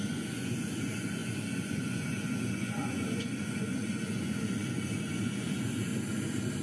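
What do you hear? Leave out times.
A loud, steady hum and rushing noise with a constant low drone that runs unchanged, with no clear speech over it.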